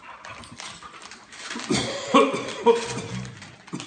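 Gift-wrap paper rustling and crinkling as presents are unwrapped, with a dog whimpering and giving two short, high yips about two and a half seconds in.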